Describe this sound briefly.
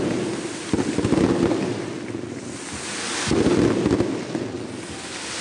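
Fireworks going off overhead.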